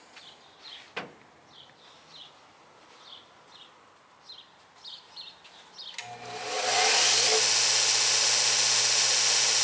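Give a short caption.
A bench belt sander running, used to grind a steel axe head.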